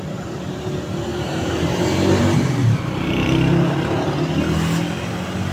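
A motor vehicle's engine running and revving, shifting up and down in pitch and loudest in the middle.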